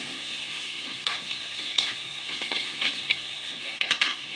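Onions and cabbage sizzling in oil in a metal kadai while a metal spatula stirs them, scraping and clicking against the pan several times.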